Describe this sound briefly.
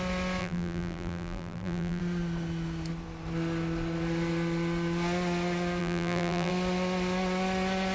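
Spec Racer Ford's four-cylinder engine racing at high revs. It pulls up through the rev range and breaks with short lifts for clutched H-pattern shifts.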